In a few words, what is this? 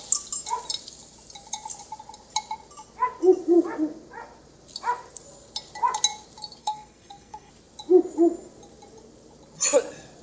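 sheep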